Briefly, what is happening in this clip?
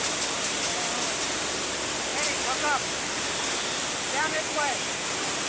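Steady rushing noise of fire-fighting water streams and running fire-apparatus engines and pumps.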